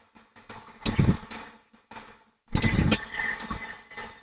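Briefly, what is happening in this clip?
Scattered metal clicks and clatters from a hand tool working the oil-pan bolts on a motorcycle engine.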